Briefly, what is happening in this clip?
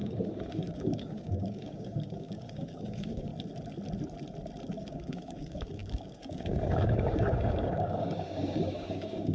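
Scuba diver breathing through a regulator underwater.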